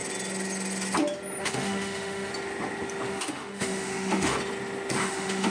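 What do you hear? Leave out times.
Fly ash brick making machine running, with a steady hum and scattered metallic knocks and clanks.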